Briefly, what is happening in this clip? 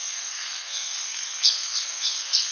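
Nature ambience: a steady high chirring of insects.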